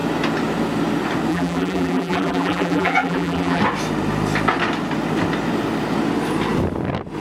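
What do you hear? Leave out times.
JCB 3DX backhoe loader's diesel engine running steadily under load while its backhoe bucket digs into broken stone, with frequent sharp knocks and clatter of rock against rock and steel.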